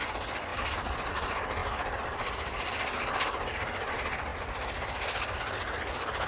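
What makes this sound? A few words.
steam locomotive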